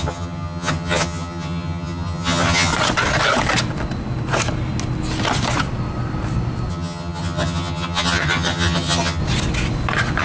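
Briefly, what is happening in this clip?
Cardboard box, paper inserts and plastic wrapping of a tablet being handled: irregular rustling, crinkling and soft scrapes and knocks, in scattered clusters, over a faint steady low hum.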